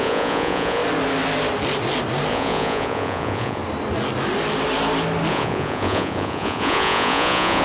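Monster truck's supercharged V8 engine revving hard and repeatedly, its pitch rising and falling with the throttle. From about six and a half seconds in it gets louder, under a rush of noise.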